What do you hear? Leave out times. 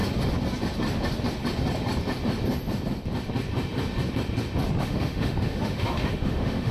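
Indian Railways express train running along the track, wheels clattering steadily over the rail joints with a dense rattle of clicks.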